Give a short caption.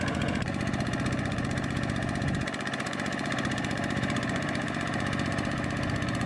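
Single-cylinder diesel engine of a two-wheel walking tractor running steadily under load while it hauls a heavily laden trailer through mud. The engine note changes abruptly a few times.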